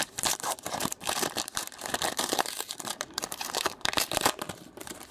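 Foil wrapper of a Select Racing trading card pack being torn open and crinkled by hand: a dense, continuous run of crackling crinkles, easing off near the end.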